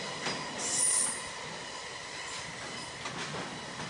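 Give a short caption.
Freight train of tank wagons rolling past close by.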